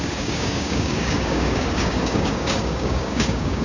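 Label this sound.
passenger train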